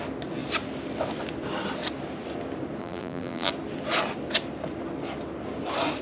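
Palette knife spreading and scraping thick modelling paste on a canvas: a string of short, irregular scrapes and smears over a faint steady room hum.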